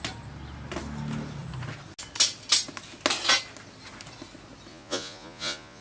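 Metal cookware clanking: a series of sharp knocks, loudest around two and a half seconds in, with a few lighter clanks later as an aluminium pot is set down on a wok.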